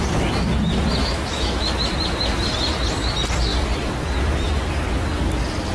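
A bird calling in a quick run of short, high chirps, about five a second, that stops a little under three and a half seconds in. A faint low rumble lies under it.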